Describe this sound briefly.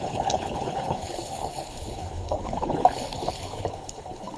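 Scuba diver breathing through a regulator underwater, heard through the camera housing: a hiss on each inhale.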